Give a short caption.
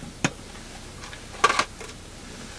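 An oil lamp being lit and its glass chimney fitted: a few separate sharp clicks and knocks, one of them doubled, with a short scraping rustle a little before the last click, over a steady low hiss.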